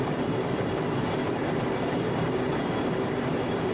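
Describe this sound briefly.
A row of gym treadmills running together under runners, a steady mechanical rumble.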